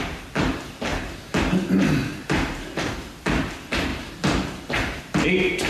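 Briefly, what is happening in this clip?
Feet of two people landing on the floor during jumping jacks.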